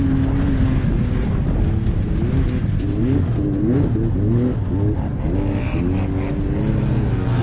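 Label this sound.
vehicle engine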